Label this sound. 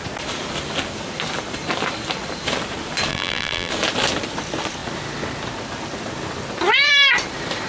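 cat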